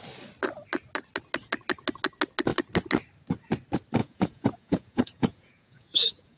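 Francolin (teetar) calling: a quick run of short, harsh notes, about four or five a second, that grows fainter and stops, then a few louder, shriller calls near the end.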